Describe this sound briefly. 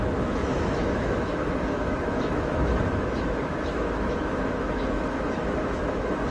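Inside a train: the running rumble fades as it slows and comes to a stop, with a few clicks over rail joints. A quieter steady hum remains while it stands.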